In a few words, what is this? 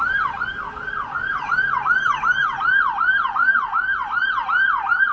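siren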